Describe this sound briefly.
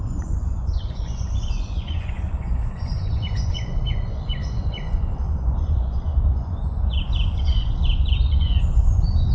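Small birds chirping and trilling over a steady low rumble.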